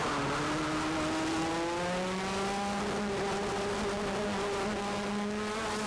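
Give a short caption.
Rotax Max 125 cc single-cylinder two-stroke kart engine at racing speed, heard close up from the kart.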